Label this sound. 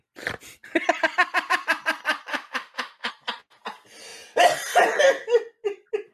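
laughter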